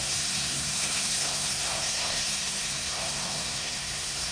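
Chopped onion, garlic and leek sizzling steadily in a cast-iron pan as they fry and soften.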